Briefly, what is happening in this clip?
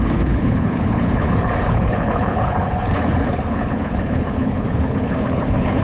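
Engines of vintage double-decker buses running, idling and pulling away, the pitch rising and falling gently as they move off and manoeuvre.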